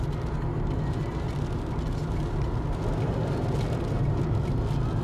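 Steady road and engine noise inside the cabin of a moving car, a low even rumble with tyre hiss above it.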